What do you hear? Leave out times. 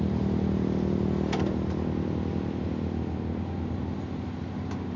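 Caterpillar 320D tracked excavator's diesel engine running steadily under work as the boom and bucket move.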